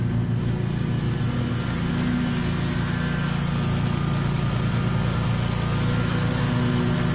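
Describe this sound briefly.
Scag 36-inch stand-on mower's engine running steadily with the blades engaged, mowing grass with a mulching kit on the deck; the engine note wavers slightly as the mower turns and moves across the lawn.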